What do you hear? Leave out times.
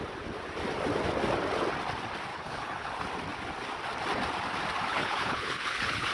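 Wind rushing over the microphone of a moving motorcycle, a steady noisy rush with gusts and no clear engine note. It starts and cuts off abruptly.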